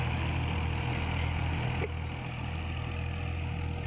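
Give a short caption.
Diesel farm tractor engines running steadily under load while pulling rear levelling blades through sandy soil.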